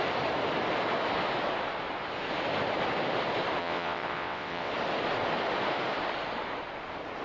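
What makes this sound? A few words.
waves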